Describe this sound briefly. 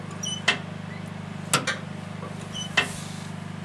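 Four-cylinder carburetted engine idling steadily.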